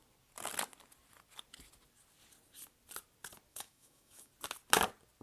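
Oracle cards being handled and shuffled: scattered light clicks and rustles of card stock, with two louder snaps, one about half a second in and one near the end.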